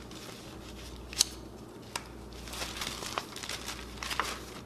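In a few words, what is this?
paper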